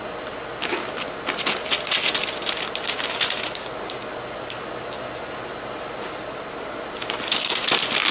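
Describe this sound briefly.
Chihuahua puppies scrambling and wrestling on a padded fabric dog bed: rustling and scratching of the bedding in irregular bursts.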